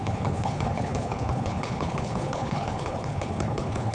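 Icing sugar being dusted over pastries, heard as a fast, even tapping of the duster at about six taps a second.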